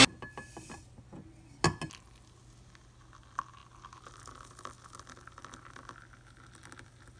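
Electric blade coffee grinder whirring briefly, then cutting off. A few clicks about two seconds in, then a faint steady trickle of water poured from a gooseneck kettle onto ground coffee in a bowl, stopping about six seconds in.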